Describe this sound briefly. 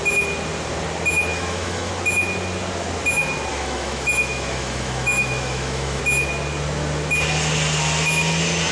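Automated greenhouse bench-transport machinery running.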